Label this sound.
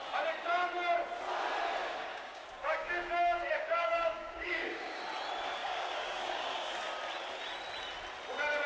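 male voice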